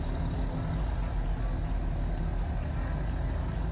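Pickup truck engines running close by with a steady low drone, as one truck pulls away.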